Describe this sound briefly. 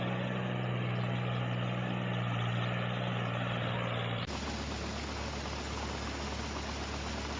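Small electric motors of miniature model farm machines running in separate edited clips.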